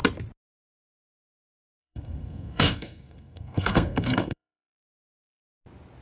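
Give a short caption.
Three sharp shots from a .177 Uragan Compact regulated PCP air rifle.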